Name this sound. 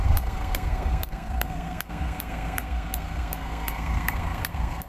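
engine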